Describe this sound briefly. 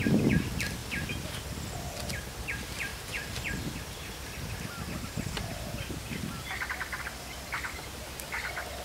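Small birds chirping in short repeated bursts throughout.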